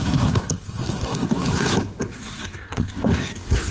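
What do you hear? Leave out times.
Utility knife slitting the packing tape on a cardboard shipping box, with irregular scraping and knocks on the cardboard.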